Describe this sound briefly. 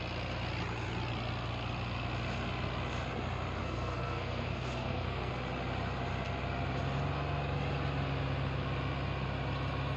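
Diesel tractor engines working hard, pulling a heavily loaded sugarcane trolley through a field.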